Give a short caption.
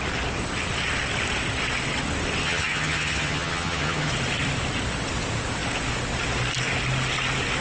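Harbour waterside ambience.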